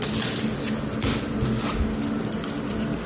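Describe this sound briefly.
A stack of trading cards being flipped through by hand: card stock sliding and rustling against itself.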